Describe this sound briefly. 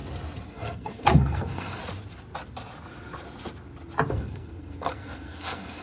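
Irregular metal knocks, clunks and scraping as a heavy tractor clutch assembly is wrestled into position up against the engine and frame.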